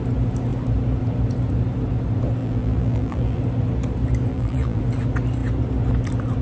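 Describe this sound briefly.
A person chewing food, with small wet mouth clicks scattered throughout.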